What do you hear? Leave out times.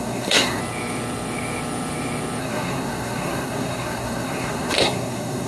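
A CB transmitter keyed into a linear amplifier for an unmodulated dead-key carrier.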